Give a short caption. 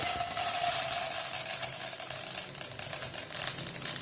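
Dry popcorn kernels poured into an oiled wok.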